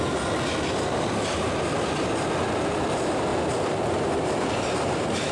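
London Underground Victoria line 2009 Tube Stock train pulling out of a deep-level platform, its wheels and running gear making a loud, steady rumble with irregular clicks over the rail joints. A faint rising motor whine dies away right at the start.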